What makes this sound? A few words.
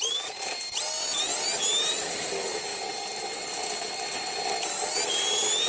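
train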